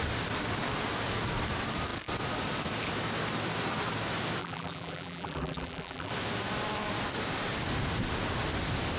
Knockfennell, Co. Limerick, Ireland - Knockfennel summit
We finally made it all the way up to the summit of Knockfennel. Here, mainly wind and buzzing insects can be heard. Some birds can be heard in a distance, below the hill. The visual view and the acouscenic soundscape is breathtaking.
Munster, Republic of Ireland, 18 July 2013